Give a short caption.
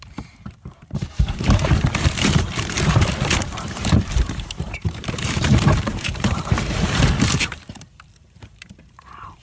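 Cardboard box being wheeled on a hand truck (dolly).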